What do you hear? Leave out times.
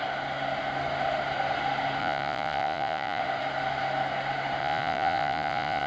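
JR East E231 series 800 electric commuter train running at a steady speed, its steady whine and hum over the noise of the wheels on the rails.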